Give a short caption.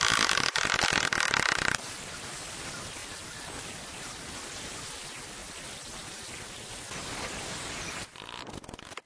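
A concrete block column being cut back.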